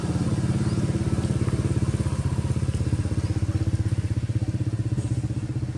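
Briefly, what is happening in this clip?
Vehicle engine running steadily at low revs, a low hum with a fast, even pulse.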